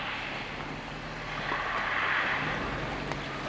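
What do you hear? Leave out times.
Muddy floodwater rushing and churning across a paved street, a loud steady rush.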